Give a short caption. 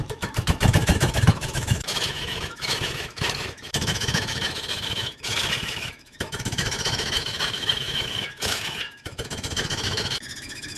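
Power woodworking tool cutting into wood with a rapid rattling clatter, in bouts broken by short pauses.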